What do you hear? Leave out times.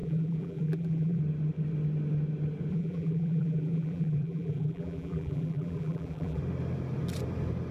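Cabin noise of an Embraer EMB 120 Brasilia twin-turboprop during landing.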